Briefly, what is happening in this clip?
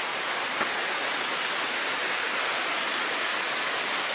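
Waterfall rushing steadily.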